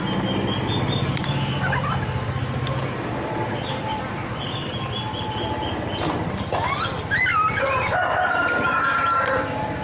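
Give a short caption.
Domestic chickens in the background: rows of short, high, repeated chirps.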